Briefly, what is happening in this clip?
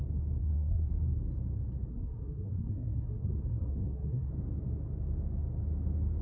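Car driving, with a steady low engine and road rumble.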